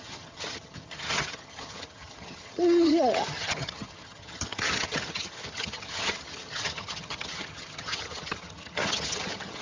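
Leaves crinkling and rustling as they are handled, in short irregular crackles. A brief voice sounds once about three seconds in.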